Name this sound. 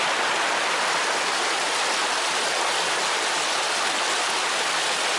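stream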